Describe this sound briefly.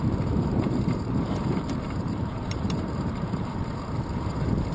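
Wind rush and road rumble picked up by a handlebar-mounted camera on a bicycle rolling along an asphalt street: a low, uneven rushing noise.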